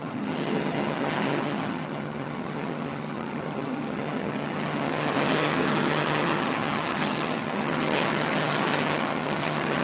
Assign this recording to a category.
Soundscapes > Urban